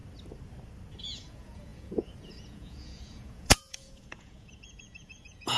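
A single sharp shot from a Taipan 5.5 mm PCP air rifle about three and a half seconds in, fired at a duck 81 metres away. A short run of high chirps follows.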